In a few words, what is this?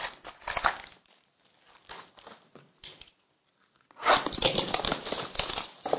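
packaging wrapper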